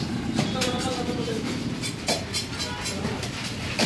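Knife scraping scales off a snakehead fish in repeated short, sharp strokes.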